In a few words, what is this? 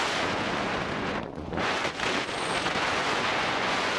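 wind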